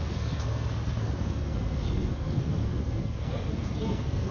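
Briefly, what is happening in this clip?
Motorcycle engine idling, a steady low rumble.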